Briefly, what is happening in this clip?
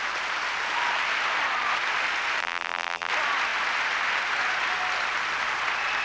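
A large theatre audience applauding steadily in a long ovation.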